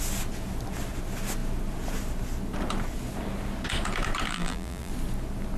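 Typing on a computer keyboard: scattered light key clicks, with a quick run of keystrokes about three and a half seconds in, picked up by a voice-call microphone.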